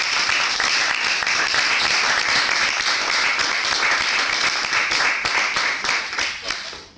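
Audience applauding, starting all at once and dying away about six and a half seconds in.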